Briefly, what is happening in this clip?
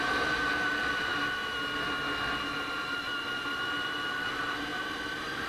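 Honda VFR400R NC30's V4 engine running steadily as the motorcycle rides along, its pitch drifting slowly.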